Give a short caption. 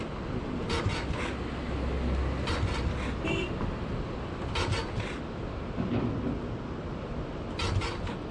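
Motorcycle sounds: a steady low rumble with irregular sharp mechanical clacks, some coming in quick runs. This fits repeated attempts to start a motorcycle that will not start.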